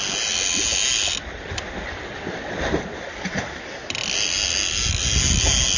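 Fishing reel giving a fast, buzzing ratchet clatter under the pull of a hooked fish on a bent rod, in two spells: the first cuts off about one and a half seconds in, the second starts again about four seconds in.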